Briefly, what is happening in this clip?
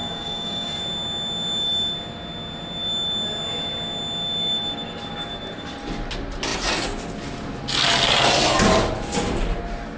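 Otis Series 1 traction elevator.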